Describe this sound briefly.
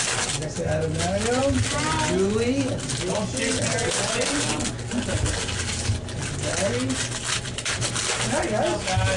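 Foil trading-card packs and a cardboard card box being handled on a table.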